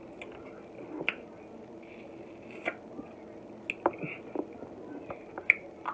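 Crab leg shells being cracked and snapped apart by hand, a handful of sharp irregular cracks, along with wet sucking and chewing of the crab meat.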